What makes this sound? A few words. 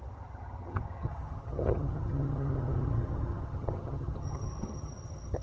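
car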